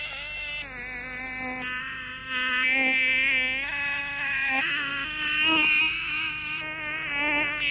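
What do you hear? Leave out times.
A fly buzzing, its pitch wavering up and down and its loudness swelling and fading.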